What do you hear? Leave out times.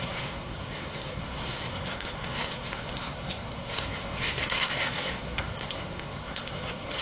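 A sheet of origami paper being folded and creased by hand: scattered crisp ticks and crackles of the paper.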